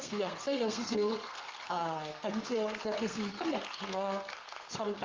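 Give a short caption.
A woman talking into a handheld microphone between songs, with an even hiss under her voice.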